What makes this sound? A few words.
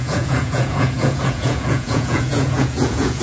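steam locomotive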